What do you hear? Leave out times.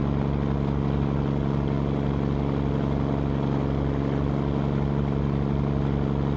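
Fishing boat's engine running at a steady pitch under load while towing, a loud even drone that does not change.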